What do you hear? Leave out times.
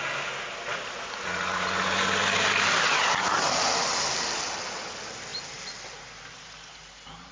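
Nissan Patrol 4x4 engine driving past, its pitch stepping up as it accelerates.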